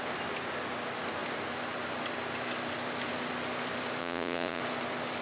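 Steady hum of a running refrigeration unit: a constant low tone over an even whirring noise, unchanging in level.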